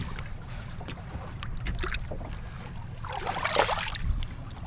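Steady low rumble of a small fishing boat on the water, with light clicks and knocks and one short splashy burst of water about three and a half seconds in.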